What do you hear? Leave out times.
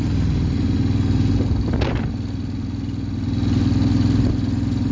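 Harley-Davidson touring motorcycle's V-twin engine running under way.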